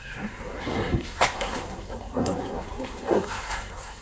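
Water splashing and sloshing in a swimming pool in irregular strokes, with a brief high-pitched cry near the start.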